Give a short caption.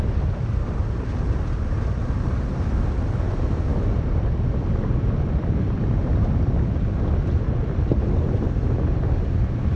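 Vehicle driving steadily along a gravel road: a continuous low rumble of tyres on gravel mixed with wind noise on the microphone.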